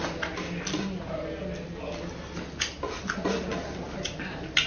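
Eating by hand from a plate: fingers gathering food off the plate and mouth sounds of chewing, with several short sharp clicks, the loudest near the end, over a steady low hum.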